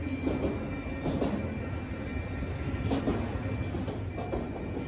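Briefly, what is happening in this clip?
Autorack freight cars rolling past close by: a steady rumble of the cars with wheels clicking and clacking over rail joints, and a faint steady high tone throughout.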